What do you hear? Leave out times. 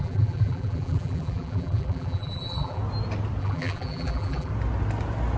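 Class C motorhome's engine idling.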